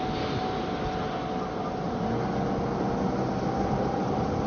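Steady outdoor background noise: the low hum of distant road traffic, with a faint steady whine over it.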